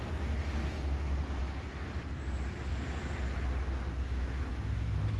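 Road traffic noise: a steady low engine rumble with a wash of tyre and road noise, swelling slightly near the end.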